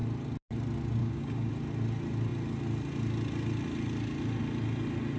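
A neighbour's petrol lawn mower engine running steadily, a low drone that swells and fades slightly. There is a split-second dropout of all sound just under half a second in.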